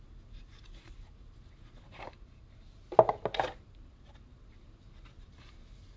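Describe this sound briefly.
Hard plastic display case of a die-cast model car clacking as it is handled.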